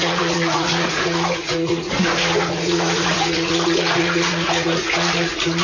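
Bath water being sloshed and splashed by hand, played as an instrument, over a steady low drone of held tones that breaks off briefly near the end.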